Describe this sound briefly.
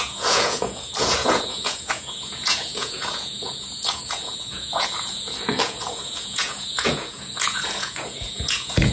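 Close-up eating sounds: chewing and crunching fried fish and rice, with many short wet mouth clicks and crackles.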